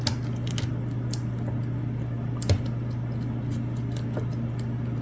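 Light, scattered metallic clicks and taps of a lock pick working the pins inside a Lockwood Twin brass padlock's keyway, with one slightly louder click about two and a half seconds in, over a steady low hum.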